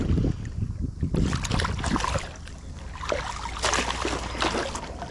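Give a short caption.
Hooked redfish thrashing and splashing at the surface of shallow water as it is fought and grabbed by hand, with wind rumbling on the microphone.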